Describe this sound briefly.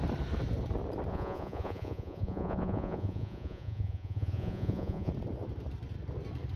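Small motorcycle engines running at idle close by, a steady low rumble, with people talking indistinctly.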